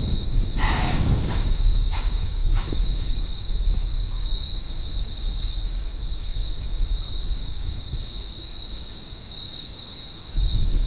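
Insects trilling in a steady, unbroken high-pitched chorus over a low rumble, with a few brief rustles about a half to two and a half seconds in.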